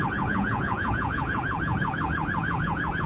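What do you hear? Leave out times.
Police siren heard from inside the chasing vehicle over engine and road noise.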